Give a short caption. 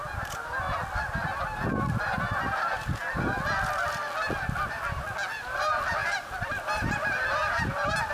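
A large flock of geese honking continuously, many calls overlapping into a steady chorus, with a few low thumps.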